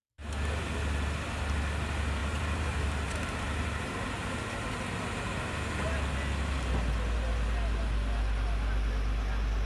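Excavator's diesel engine running at a construction site, a steady deep rumble with outdoor noise over it, starting abruptly about half a second in.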